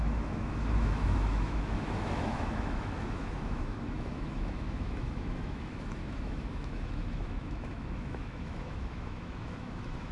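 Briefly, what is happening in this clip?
A vehicle passing on a rain-wet street.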